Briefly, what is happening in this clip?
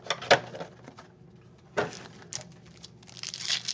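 Foil trading-card packs from a Topps Stadium Club Chrome box being handled and torn open: irregular bursts of crinkling and tearing.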